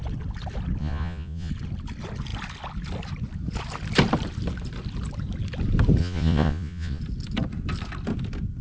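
Out on the water in a kayak: wind rumbling on the microphone, with scattered small splashes and knocks, the sharpest about four seconds in.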